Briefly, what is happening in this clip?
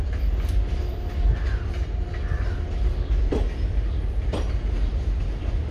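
Passenger coaches of a departing express train, double-decker and ICF stock, rolling slowly past.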